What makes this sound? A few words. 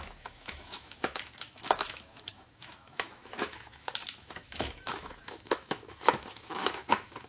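card packaging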